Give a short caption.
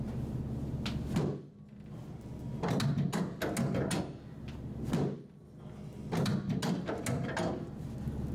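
Chiropractic drop table's sections dropping with sharp clacks under a series of quick thrusts, well over a dozen in irregular groups. These are drop adjustments meant to torque a sacrum rotated toward the right back to the left.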